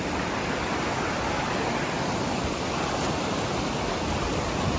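Shallow, fast river rushing over rocks and small cascades: a steady, even wash of water noise.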